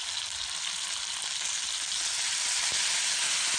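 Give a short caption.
Floured chicken breast strips sizzling as they fry in olive oil in a pan, a steady hiss.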